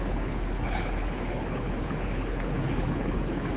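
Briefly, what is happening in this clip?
Steady railway-station background noise: an even low rumble from trains and the station, with no single sound standing out.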